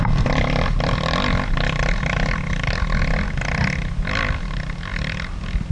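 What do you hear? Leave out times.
Dirt bike engine revving hard under load on a steep hill climb, the revs rising and falling.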